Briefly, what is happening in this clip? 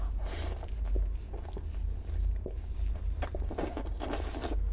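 Close-miked eating: biting and chewing braised pork knuckle meat off the bone, heard as many short, sharp clicks and brief wet noises, over a steady low hum.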